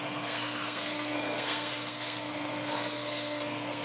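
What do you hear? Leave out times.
Air-cushion packaging machine running, its blower giving a steady hum and hiss as it inflates film into a chain of air pillows.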